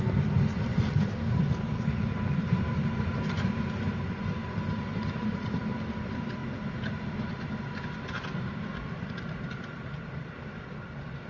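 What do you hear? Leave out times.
EN57 FPS Feniks electric multiple unit pulling away and accelerating: wheels rumbling on the rails with a rising electric whine, fading steadily as the train moves off, with a few faint clicks.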